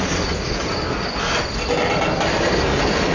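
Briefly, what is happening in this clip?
Norfolk Southern freight train's covered hopper cars rolling past close by, wheels rumbling and clattering on the rails with a steady high-pitched wheel squeal.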